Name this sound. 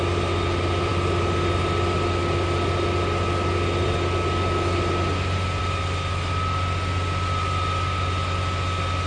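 fire truck engine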